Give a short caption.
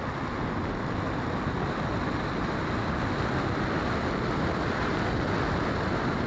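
Motor and pusher propeller of a radio-controlled plane humming at a steady pitch.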